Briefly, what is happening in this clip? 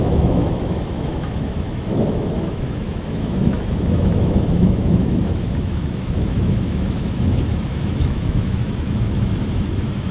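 Thunder rumbling in low rolls.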